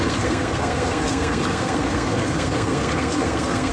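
A pot of mango pieces in a sugary, spiced liquid boiling hard on high heat. It gives a steady bubbling with small pops as the water cooks down.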